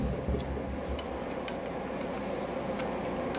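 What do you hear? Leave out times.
Scattered light metallic clicks and taps of a hand tool working the intake manifold bolts of a 1997 Harley-Davidson Evolution V-twin as they are backed off, over a low steady hum.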